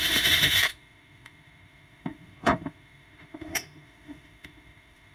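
DeWalt cordless drill running for about a second and a half, then stopping abruptly. Then a few light clicks and knocks as the steel shear halves are handled on a wooden workbench, the loudest about two seconds in.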